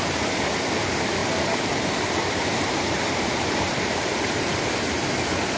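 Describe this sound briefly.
Shallow river rapids: water rushing steadily over rocks.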